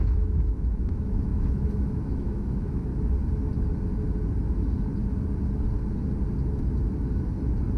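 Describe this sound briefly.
Boeing 737 MAX's CFM LEAP-1B turbofan engines heard from inside the cabin as a steady low rumble while the jet taxis onto the runway.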